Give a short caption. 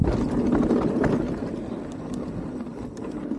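E-mountain bike riding fast down a dirt trail.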